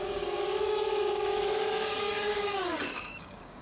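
Small FPV quadcopter's electric motors and propellers whining steadily as it flies closer, a little louder about a second in. About three seconds in it sets down with a knock and the motors wind down, the pitch falling away quickly.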